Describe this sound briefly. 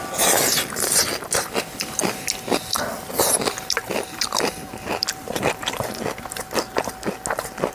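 A person eating rice with chopsticks from a bowl: close chewing and crunching, with many small clicks of the chopsticks against the bowl.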